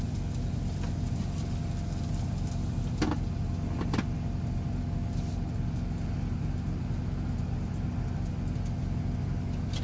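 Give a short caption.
Steady low hum of a semi truck's idling diesel engine heard from inside the cab.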